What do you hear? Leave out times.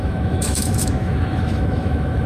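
Steady low hum of the room.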